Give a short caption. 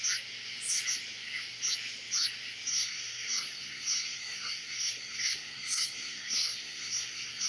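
Night chorus of katydids, crickets and frogs blended into one sound.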